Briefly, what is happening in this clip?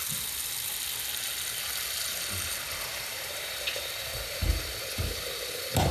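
Water running steadily from a two-handle Delta bathroom faucet into the sink basin, the supply just turned back on to test the rebuilt valve.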